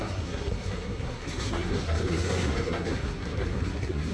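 Bulk freight train's cars rolling past on the rails: a steady low rumble of wheels on track.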